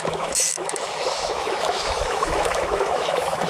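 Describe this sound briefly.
Legs wading through shallow river water, splashing in short bursts stride by stride with pauses between.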